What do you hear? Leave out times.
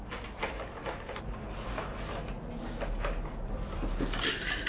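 Metal kitchen utensils clinking and rattling as they are handled and set into cardboard drawer dividers.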